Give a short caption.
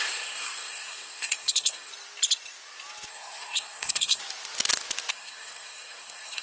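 Masking tape being pulled, pressed down and trimmed on a plastic go-kart body panel, a string of sharp crackles and clicks.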